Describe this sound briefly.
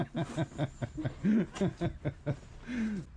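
A person's voice in short bursts without clear words.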